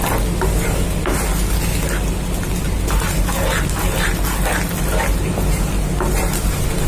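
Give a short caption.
Wooden spatula stirring and scraping thickening semolina sheera in a non-stick pan as it cooks down in ghee, in soft irregular strokes and a few sharper clicks over a steady low hum.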